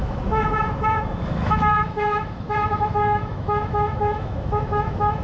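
A vehicle horn beeping in quick short toots, about three a second, with a brief pause near the start, over the low rumble of the motorcycle ride and street traffic.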